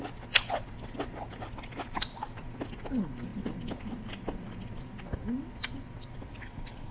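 Close-miked chewing of teriyaki chicken and sautéed okra, with many wet mouth clicks and smacks scattered through it.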